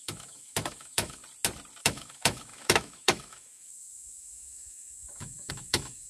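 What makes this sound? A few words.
hammering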